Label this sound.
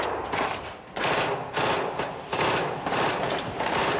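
gunfire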